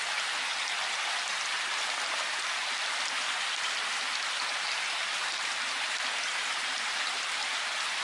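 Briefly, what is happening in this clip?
Steady rain falling, an even hiss with a few sharper drop ticks scattered through it.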